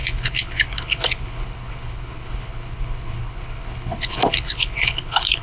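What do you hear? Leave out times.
Computer keyboard typing.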